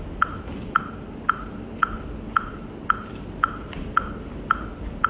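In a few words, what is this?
metronome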